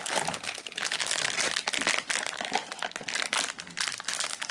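Crinkling and crackling of packaging handled by hand: a small cardboard blind box is pulled open, then its foil pouch crinkles as it is torn open, in quick irregular crackles.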